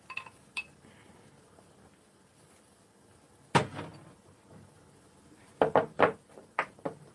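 A ceramic bowl clinks lightly a couple of times, then is set down with one solid knock. A few seconds later comes a quick run of sharp clicks as the snap-lock tabs of a plastic food container's lid are unclipped.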